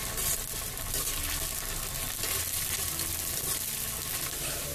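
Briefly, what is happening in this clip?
Chopped okra frying in hot oil in an iron kadhai.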